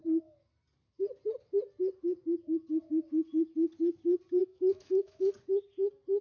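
Greater coucal giving its deep, even hooting call in a long series of about four hoots a second. The series breaks off briefly soon after the start, then resumes and runs on. A short rustle comes about four and a half seconds in.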